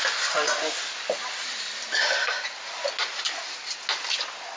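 Food sizzling in a cooking pot while it is stirred, with the spoon knocking sharply against the pot four times.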